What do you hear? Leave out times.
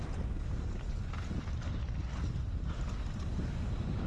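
Wind buffeting the microphone of a camera on a mountain bike riding fast downhill, with tyres running over dirt and gravel and the bike rattling and knocking over bumps.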